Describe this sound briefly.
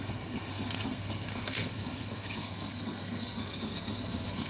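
Plastic tape reels being handled and fitted on a reel-to-reel tape recorder: a few sharp clicks and knocks over a steady low hum.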